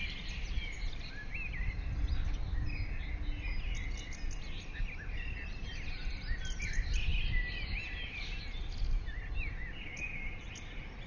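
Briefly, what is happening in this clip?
Many wild birds chirping and calling, overlapping.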